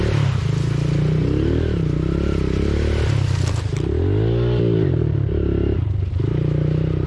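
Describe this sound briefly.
Motorcycle engine running as the bike rides through mud and ruts.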